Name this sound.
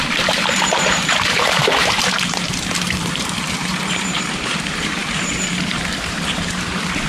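dog swimming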